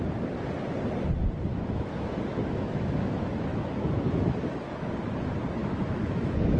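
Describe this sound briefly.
Surf breaking and washing up the beach in a heavy onshore swell, with wind buffeting the microphone.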